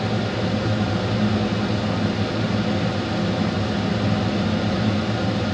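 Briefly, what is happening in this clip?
Steady whirring hum of a kitchen appliance fan, with a low drone underneath.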